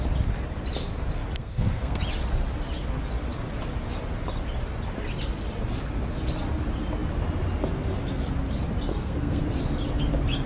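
Small birds chirping: many short, high calls, each dropping quickly in pitch, scattered throughout over a low, steady outdoor rumble.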